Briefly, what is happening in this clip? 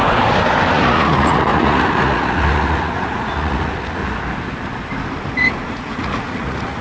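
A vehicle passing by.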